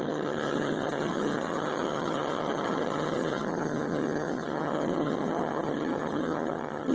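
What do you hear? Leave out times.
Yamaha YZ250 two-stroke dirt bike engine under way, recorded from on the bike. Its pitch rises and falls with each twist of the throttle and each gear change.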